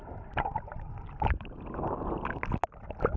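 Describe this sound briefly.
Underwater action-camera sound of a spearfisher swimming.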